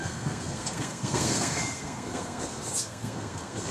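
Inside a passenger train coach running at speed: a steady rumble of wheels on the track, with a few sharp clicks from the rails.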